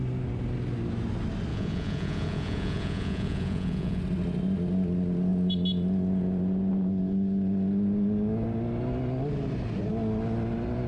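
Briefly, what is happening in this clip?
Motorcycle engine running under way with wind rushing past, holding a steady pitch most of the time.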